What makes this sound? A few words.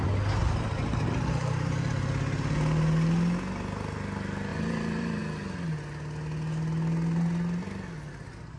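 van engine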